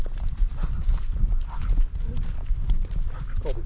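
A camera worn on a walking dog: a steady low rumble from its moving body and the mount, with a quick run of small clicks and taps from its steps through grass and dry leaves.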